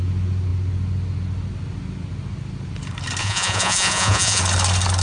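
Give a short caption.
Small metal clicks and scrapes of a BioLite camp stove being handled.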